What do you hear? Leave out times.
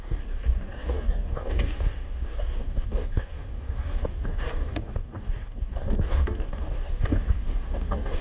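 Wind buffeting the microphone and waves slapping against the hull and outriggers of a bangka outrigger boat at sea, a loud, continuous rushing rumble with scattered small knocks.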